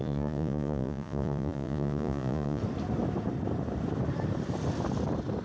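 Road traffic noise: vehicle engines and tyres rumbling, with wind buffeting the microphone.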